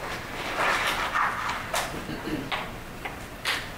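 A few sharp, small clicks spaced out in the second half, after a short stretch of faint rustling about a second in, over quiet room tone.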